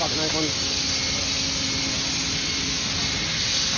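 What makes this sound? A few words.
blowtorch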